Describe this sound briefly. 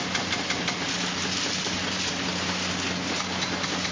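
Excavator-mounted hydraulic breaker hammering into the concrete viaduct in a fast, continuous clatter, over the excavator's diesel engine running steadily.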